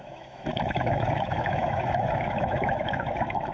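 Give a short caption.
Scuba diver breathing through a regulator underwater.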